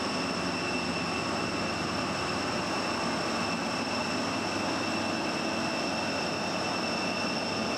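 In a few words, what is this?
motor generator set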